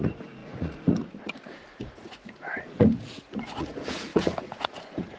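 Irregular knocks and thumps on a small fishing boat, the loudest about two and a half seconds in, with a steady low hum that stops about half a second in.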